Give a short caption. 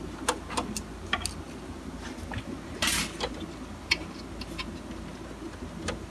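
Scattered small clicks and ticks of a screwdriver working the screws out of a Canon MF643 printer's metal frame.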